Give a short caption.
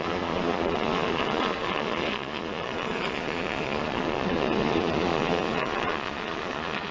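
Coast Guard MH-60 Jayhawk helicopter flying low overhead.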